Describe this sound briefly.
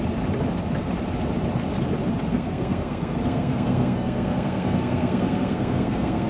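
Inside a semi truck's cab at low speed: the diesel engine runs with a steady low hum under road noise.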